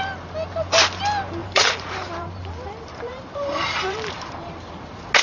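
Three sharp cracks, the loudest about one and a half seconds in and near the end, over faint voices in the background.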